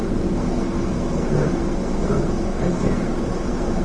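Steady low hum and hiss of workbench room noise, with a couple of faint, short murmurs.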